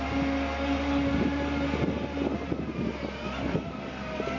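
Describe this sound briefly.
Caterpillar 3126 diesel of a digger derrick truck running steadily while driving the Altec digger unit's hydraulics.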